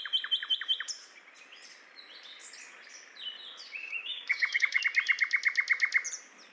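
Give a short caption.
Nightingale singing.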